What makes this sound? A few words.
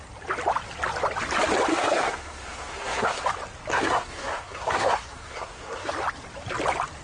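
water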